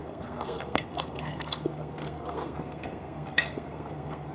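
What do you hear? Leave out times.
Close-miked chewing and mouth sounds from a person eating, with scattered sharp clicks of a fork against a plate.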